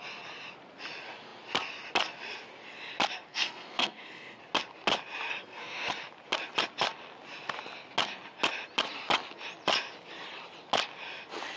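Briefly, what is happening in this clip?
Boxing gloves landing in quick, irregular flurries of sharp slaps: punches and counters smacking against gloves during sparring, often two or three in rapid succession.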